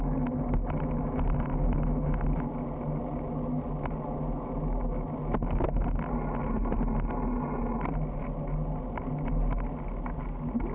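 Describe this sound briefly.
Riding noise from a bicycle-mounted camera: wind rumble on the microphone and the hum of motor traffic, with frequent small clicks and rattles.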